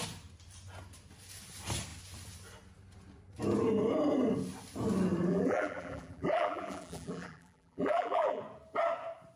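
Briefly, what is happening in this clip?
A dog barking at a snake.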